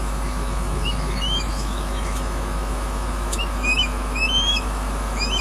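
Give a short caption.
Osprey chirping during a feed: a few short, high chirps.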